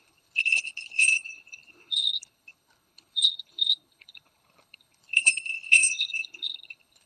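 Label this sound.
bell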